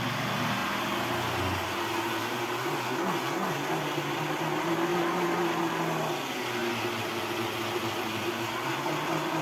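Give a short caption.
Small household blender grinding coarse salt with citric acid into fine lemon salt: a loud, steady motor whir whose pitch shifts a few times as the load changes.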